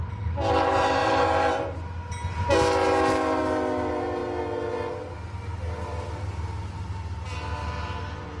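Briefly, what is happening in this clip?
Diesel locomotive air horn on CSX CW44AC #428 blowing a series of long and short blasts as the train approaches, the chord dropping in pitch as the locomotive passes.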